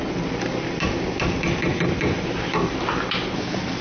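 A spoon knocking against small kitchen containers: a run of light, irregular clicks and taps over about two seconds.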